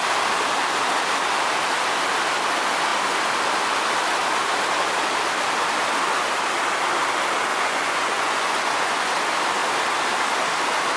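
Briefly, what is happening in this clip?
Muddy floodwater rushing fast down a narrow channel and spilling over a small cascade: a steady, even rush of water.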